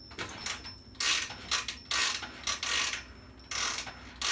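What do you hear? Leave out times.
A 1967 Triumph motorcycle being kick-started again and again: clunks and ratcheting of the kick-start mechanism as the engine is turned over, without catching.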